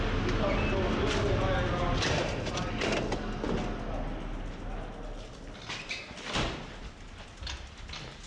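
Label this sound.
door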